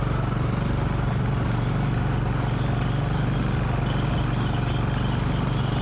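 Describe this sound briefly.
Steady drone of engines on the move: a motorcycle close by and the single-cylinder diesel of a Kubota RT-120 Plus two-wheel tractor hauling a loaded rice trailer.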